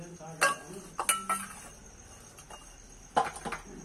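Stainless-steel dishes and a spoon clinking together several times, short ringing knocks at about half a second, a second and a half, and three and a half seconds in. Crickets chirp steadily behind.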